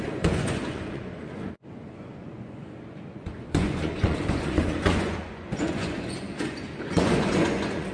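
Irregular thuds and slaps of a kickboxing workout, punches and kicks on a heavy punching bag and bare feet striking the floor, echoing in a large gym hall. The sound cuts out briefly about two seconds in.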